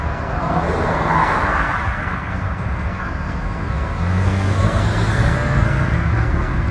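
A car's road and engine noise heard from inside its cabin while driving: a steady low rumble with tyre noise, a little louder in the second half.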